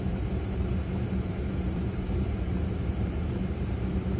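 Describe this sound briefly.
Ford Fiesta in-cabin driving noise.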